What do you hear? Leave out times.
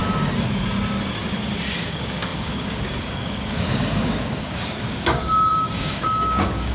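McNeilus front-loader garbage truck working a dumpster: the diesel engine runs and revs as the hydraulic arms lift, with scattered air-brake hisses and clanks.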